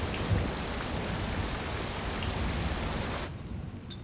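Heavy rain pouring down on a corrugated roof and paving, a steady dense hiss that cuts off sharply about three and a half seconds in.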